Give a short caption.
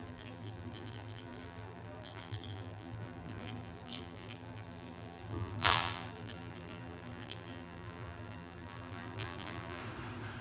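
Metal tool clinks and scrapes as pliers grip and turn a small threaded plumbing fitting under a sink counter.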